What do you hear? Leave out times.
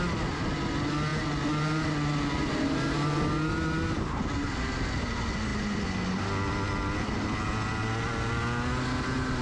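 Rotax Max 125cc two-stroke kart engine running at racing speed, heard from the driver's seat.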